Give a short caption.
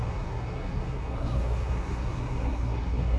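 Taiwan Railways EMU800 electric multiple unit at a platform, its equipment giving a steady low hum as it starts to move off.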